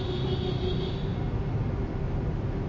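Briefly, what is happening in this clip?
Engine and tyre rumble heard inside a car driving through city traffic, with a steady hum.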